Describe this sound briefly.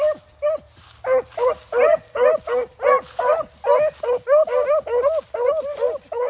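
Rabbit hounds baying on a rabbit's trail, several dogs giving rapid, overlapping barks at more than one pitch.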